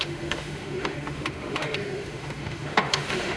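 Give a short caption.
Ratchet wrench with a 12 mm socket on an extension clicking in quick, uneven runs while turning a bolt on a car's electric water pump, over a steady low hum.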